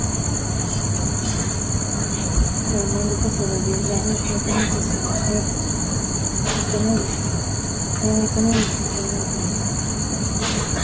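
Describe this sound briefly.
Crickets trilling in a steady, high-pitched night chorus that never changes pace.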